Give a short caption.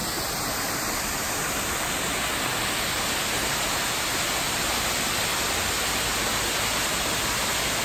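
Steady rush of falling water, an even hiss.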